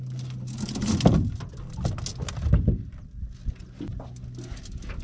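Collapsible crab pot rattling and clattering as it is shaken out, with knocks as a mud crab drops onto the boat deck; the loudest knocks come about one and two and a half seconds in. A steady low hum drops out about a second in.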